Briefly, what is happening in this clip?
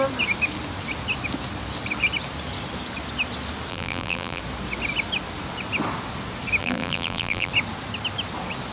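Young domestic chicks peeping: short, high-pitched cheeps repeated irregularly, often in quick runs.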